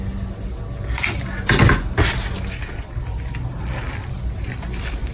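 Hot glue gun work on a ribbon bow: a couple of sharp knocks about one and two seconds in, the second the loudest, then faint rustling of grosgrain ribbon as the glued halves are pressed together by hand.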